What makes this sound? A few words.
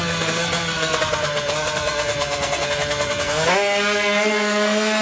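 motorcycle engine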